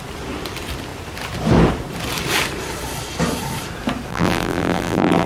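Soft rubbing and swishing of 550 paracord being crossed and pulled through a Turk's head knot on a paddle grip: a few separate strokes, the loudest near the end.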